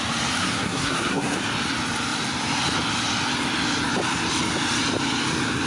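Heavy diesel farm machinery working a silage harvest: a steady engine drone with a constant hum.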